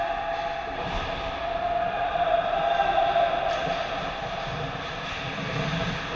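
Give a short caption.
Ice hockey rink sounds: skates on ice, with a steady background hum and several sharp stick or puck knocks.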